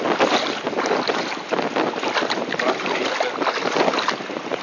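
Shallow water splashing and sloshing around wading legs, a constant crackly patter of small splashes, with wind on the microphone.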